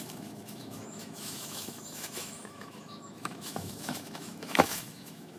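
Dry leaves being dropped and spread by hand into a compost pot: faint, irregular rustling and crackling, with one sharper tap about four and a half seconds in.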